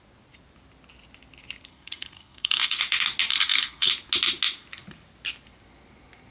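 Hard plastic clicking and scraping as an action figure's foot is fitted onto a plastic display stand: a quick run of clicks from about two and a half to five seconds in, then one more single click.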